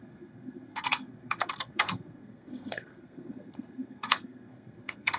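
Computer keyboard being typed on, faint keystrokes in short uneven runs of a few keys with pauses between them.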